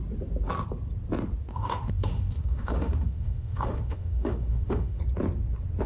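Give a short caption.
Close chewing and crunching of sawn chalk: many sharp crunchy bites over a low hum.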